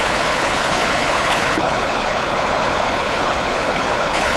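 Cascade Falls on the Cascade River: a waterfall rushing steadily through a rock gorge, a constant noise of falling water.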